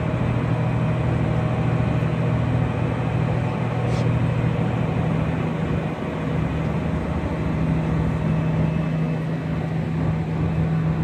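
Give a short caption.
A car ferry's engines and machinery running with a steady low drone, under a constant rushing noise.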